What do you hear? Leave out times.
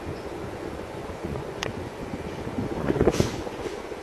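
Casablanca Zephyr five-blade ceiling fan running with a steady rush of air.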